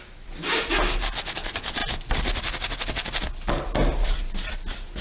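A cloth scrubbed back and forth over a graphics card's circuit board, wiping off dust in quick rubbing strokes, with two sharper knocks a little past three and a half seconds in.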